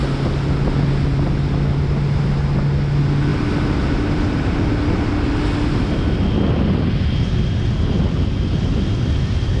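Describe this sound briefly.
Motorboat running under way: a steady engine hum under wind buffeting the microphone and water rushing past the hull.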